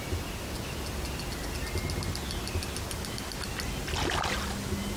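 Fishing reel clicking rapidly and evenly, about nine clicks a second for a couple of seconds, while a hooked fish is played in. A short burst of noise follows about four seconds in.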